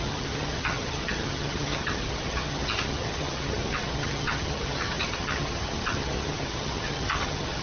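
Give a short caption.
Mechanical keyboard with hot-swappable switches being typed on.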